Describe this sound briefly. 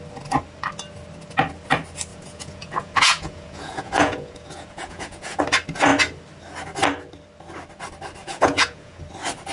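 Large kitchen knife chopping squash into chunks on a plastic cutting board.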